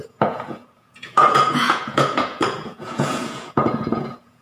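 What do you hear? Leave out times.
A woman's breaths and sighs, mixed with clinks and knocks from a plastic drinking tumbler and straw being handled on a table.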